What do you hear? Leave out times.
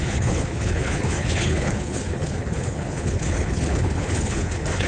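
Alexander Dennis Enviro400 MMC double-decker bus heard from the lower deck while driving: a steady low engine and road rumble. A few short, louder knocks and rattles come from the body and fittings.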